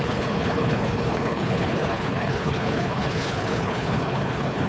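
Steady road and engine noise heard inside a campervan's cab while driving on a wet road, with a faint steady hum through the first few seconds.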